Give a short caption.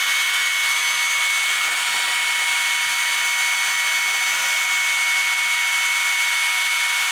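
Hydraulic drive of a Bronto Skylift F32 TLX aerial platform whining steadily while the boom and basket move.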